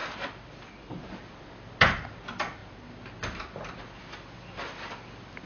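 A few soft footsteps and knocks in a small room, with a sharper knock about one and a half seconds in, the loudest sound, as a room door shuts.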